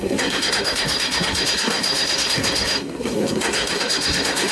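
Hand hammer striking a red-hot twisted railroad spike on an anvil: rapid, even blows, several a second, each with a high ring from the anvil. The hammering stops briefly a little after three seconds, then starts again.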